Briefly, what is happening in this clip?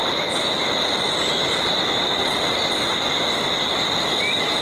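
Steady insect chorus: a continuous high-pitched trilling drone over a background hiss, with scattered faint short chirps above it.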